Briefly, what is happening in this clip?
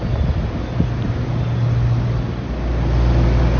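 Steady low machine hum, like an engine or pump running, with no speech.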